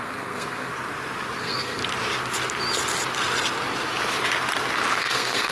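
Steady buzzing hum of forest insects, with two short high bird chirps about one and a half and two and a half seconds in and a few light clicks and rustles near the end.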